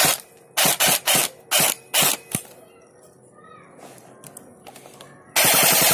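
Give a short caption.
A 3D-printed MP5 airsoft electric gun (AEG) with a V2 gearbox firing.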